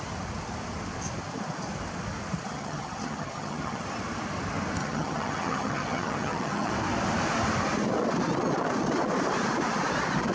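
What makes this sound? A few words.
traffic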